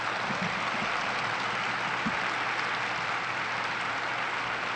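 Audience applauding steadily at the close of a talk, heard fairly quietly in the hall.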